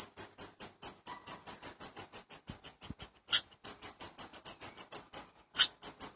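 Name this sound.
chipmunk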